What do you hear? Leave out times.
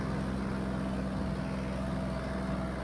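John Deere 5210 tractor's three-cylinder diesel engine running steadily under heavy load, pulling a disc harrow through tilled soil.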